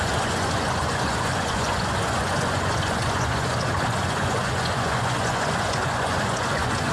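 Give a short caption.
Shallow river water running over a riffle, a steady rushing.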